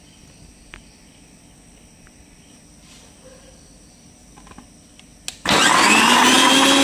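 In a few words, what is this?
blender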